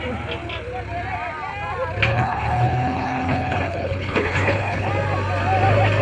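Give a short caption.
JCB backhoe loader's diesel engine running steadily while its front loader bucket pushes soil.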